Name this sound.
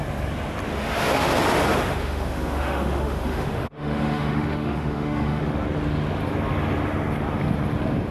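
waves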